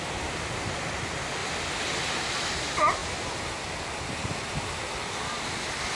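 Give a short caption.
Surf washing onto a sandy beach, with wind buffeting the microphone.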